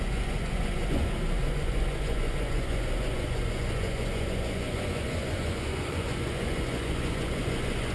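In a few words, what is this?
truck engine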